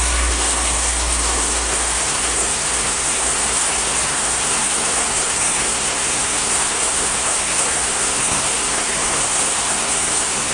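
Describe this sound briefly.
Small wild mountain brook running steadily, a continuous rush of water.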